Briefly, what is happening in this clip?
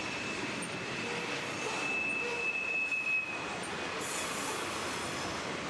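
Freight train cars rolling past at close range, a steady rolling noise of wheels on rail.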